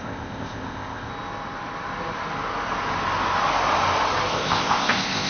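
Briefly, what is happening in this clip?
Inside a standing tram: a steady electrical hum, while a vehicle passes outside.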